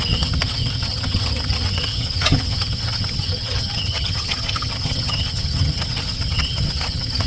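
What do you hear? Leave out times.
Night insects chirping: a steady high drone with a short chirp repeating over and over. Over it, a metal ladle and spoon clink against a steel cooking pot and plates while food is served.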